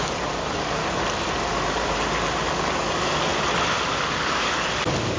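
Semi truck hauling a shipping container driving past on wet pavement: its diesel engine runs under a steady rushing tyre and road noise, and the low rumble deepens near the end.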